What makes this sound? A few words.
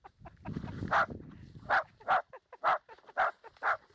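dog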